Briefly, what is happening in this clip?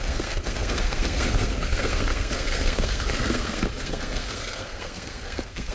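Commencal Meta V4.2 mountain bike rolling over a trail carpeted with dry fallen leaves: a continuous crunching, crinkling rustle from the tyres with scattered knocks and rattles from the bike over bumps, over a low rumble.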